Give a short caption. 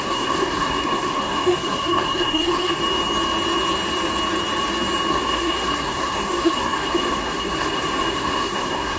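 Podiatry nail drill running with a steady high whine as its rotary burr grinds down a thickened toenail.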